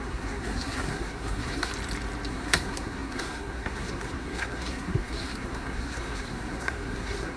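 Potato salad being stirred by hand in a plastic mixing bowl: soft wet squishing, with scattered faint clicks of the utensil against the bowl.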